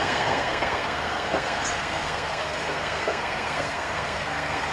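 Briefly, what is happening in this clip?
Diesel engines of heavy earthmoving machines running steadily, with rattling and clatter over them.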